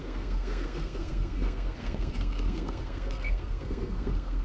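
Steady wind rumble on the microphone, with water lapping and splashing around a kayak on the sea.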